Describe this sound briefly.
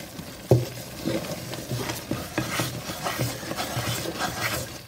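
Wooden spatula stirring and scraping a thick besan barfi mixture of roasted gram flour and sugar syrup in a metal pot, with soft, irregular taps against the pot. The heat is already off.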